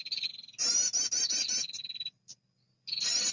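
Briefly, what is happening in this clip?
Lure recording of a female perenjak (prinia) calling.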